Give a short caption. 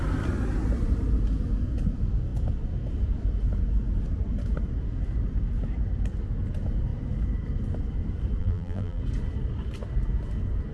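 Steady low rumble of city road traffic.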